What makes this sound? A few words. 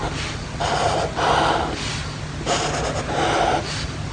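marker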